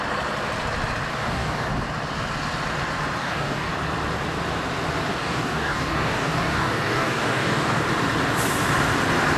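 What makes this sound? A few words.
truck engine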